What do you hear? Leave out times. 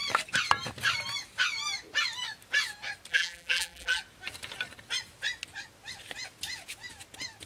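A knife blade scraping and shaving green bamboo into thin strips.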